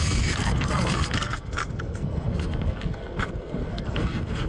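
Wind buffeting the microphone over water slapping against a kayak's hull, with a brief hissing splash at the start and a few sharp ticks.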